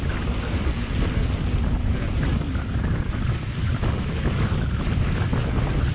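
Steady wind buffeting an action camera's microphone, over water rushing along the hull of a sailing yacht heeled under sail.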